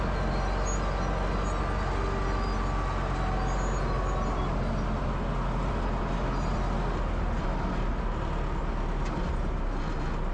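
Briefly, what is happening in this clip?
U650 tractor's four-cylinder diesel engine running steadily under load.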